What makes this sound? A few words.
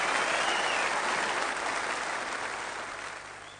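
audience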